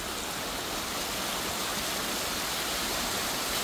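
Steady rush and splash of floodwater as a car drives through a flooded road, its wheels pushing a wake of water along its side.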